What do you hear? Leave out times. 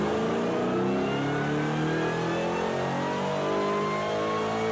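2003 Mustang Cobra's supercharged 4.6-litre DOHC V8, fitted with a VMP 2.3L TVS supercharger, running under load on a chassis dyno.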